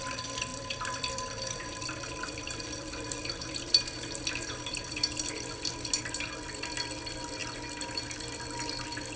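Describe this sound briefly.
Steady water sound with many small drips and splashes, like water running or moving in a sink or pot.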